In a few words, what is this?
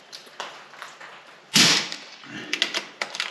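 air rifle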